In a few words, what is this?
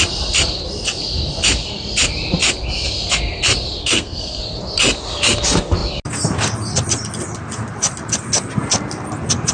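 spray can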